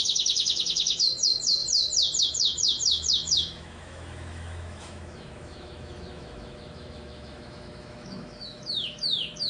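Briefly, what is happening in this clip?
Domestic canary singing.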